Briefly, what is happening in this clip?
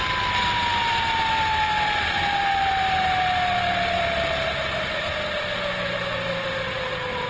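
Compass 7HV electric RC helicopter spooling down on the ground: the motor and gear whine falls steadily in pitch as the rotor slows, over a steady rushing noise.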